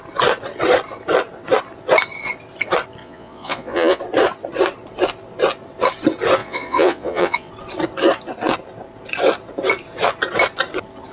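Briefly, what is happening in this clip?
Frozen passion-fruit ice cubes crunched between the teeth, close to the microphone.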